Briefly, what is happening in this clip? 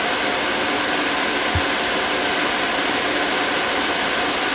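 Electric nail drill (micromotor handpiece with a cone-shaped burr) running steadily with a high whine as it grinds down a thickened, fungus-infected toenail.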